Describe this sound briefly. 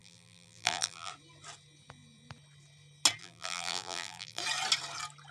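A metal spoon stirring and scraping around a steel bowl of lassi, mixing flour into it for kadhi.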